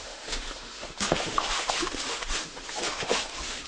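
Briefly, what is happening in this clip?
Water trickling steadily.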